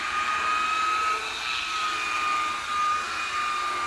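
DeWalt rotary buffer running at a steady speed, its electric motor giving a steady high whine as the foam pad polishes the painted fuel tank.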